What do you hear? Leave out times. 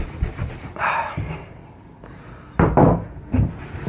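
Cotton cloth rubbing back and forth over a charred, oiled softwood board, buffing up an oil coat that has gone dull. A few sharp knocks.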